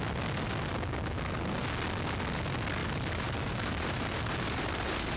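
Loud, steady wind rush over the microphone mixed with the engine of a Kawasaki Ninja 650 parallel twin, cruising at high speed, about 155 to 160 km/h.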